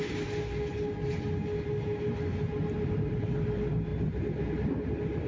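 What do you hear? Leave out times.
Moderus Beta MF20AC tram under way along the track.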